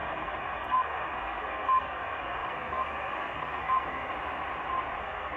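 RWM Moscow time signal received on a Sangean ATS-909X2 shortwave radio in upper sideband: short beeping time pips, one each second, over a steady hiss of shortwave static.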